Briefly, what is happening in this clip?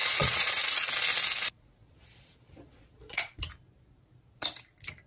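Frozen fried rice sizzling in a non-stick frying pan, stirred and scraped with a spatula.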